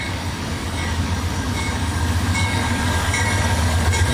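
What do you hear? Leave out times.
A diesel freight locomotive horn sounds a short blast.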